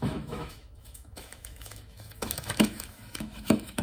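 Packaging crinkling and rustling as things are rummaged through and picked up, with several sharper clicks and knocks in the second half.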